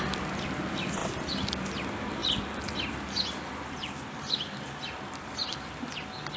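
A tabby cat chewing a vole close to the microphone, with wet chewing and crunching of the vole's skull and bones. Short high chirps repeat in the background about every half second.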